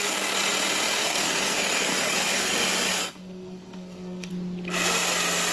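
Handife 20-volt brushless battery chainsaw with an 8-inch bar cutting a small log in two passes. Its motor hums steadily throughout, and the sound turns much louder as the chain bites the wood for about three and a half seconds. It drops back to the motor hum as the saw is lifted, then bites again about four and a half seconds in.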